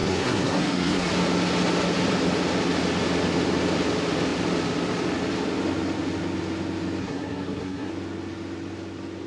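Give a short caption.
Boat engine running steadily under way.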